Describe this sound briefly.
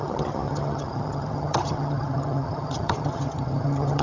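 A basketball striking the court and hoop.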